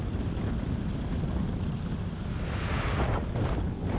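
Wind rushing and buffeting over the microphone of a moving vehicle, a steady low rumble with a louder rushing swell about three seconds in.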